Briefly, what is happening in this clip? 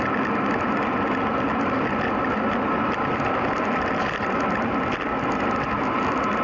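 Steady rush of wind on the microphone and tyre noise from a road bicycle descending fast on asphalt, at about 40–47 km/h, with a steady high whine through it.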